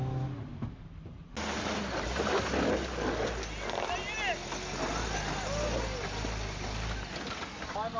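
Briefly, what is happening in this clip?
Suzuki Samurai engine revving up and down as the rig crawls over boulders.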